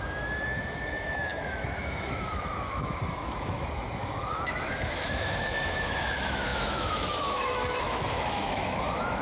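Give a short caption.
Ambulance siren wailing.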